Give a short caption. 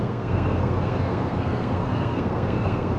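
Steady low drone under a wash of wind and water noise.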